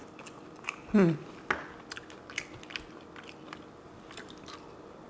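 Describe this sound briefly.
Close-miked chewing and crunching of a hard-shell taco, with scattered small clicks.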